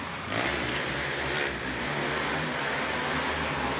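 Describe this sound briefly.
A pack of 500cc outlaw cage kart engines racing on dirt.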